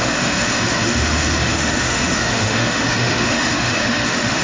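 Atlas 9-inch metal lathe running on its old AC motor, turning a metal pulley blank while the cutting tool takes a cut: a steady running noise with a low hum and a high hiss.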